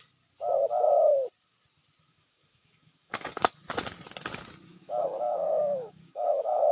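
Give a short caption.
Spotted doves cooing over and over, in phrases of short notes and longer, falling coos.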